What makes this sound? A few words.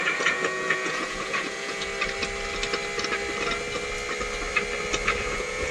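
oil pump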